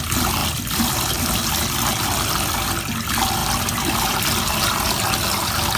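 Kitchen tap running steadily into a steel bowl of rice in a stainless-steel sink, the rice being rinsed under the stream before cooking.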